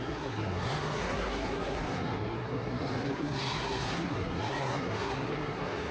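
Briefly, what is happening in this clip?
Monster truck engine running with a steady low drone, surging briefly a few times.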